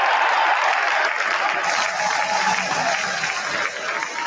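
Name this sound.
crowd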